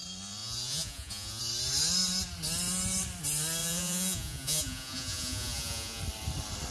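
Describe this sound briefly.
KTM 65 SX two-stroke motocross bike revving up through the gears, its pitch climbing in each gear and dropping at each shift.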